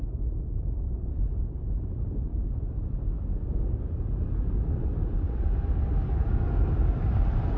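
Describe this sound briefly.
Dense, steady low rumble of a film battle soundtrack.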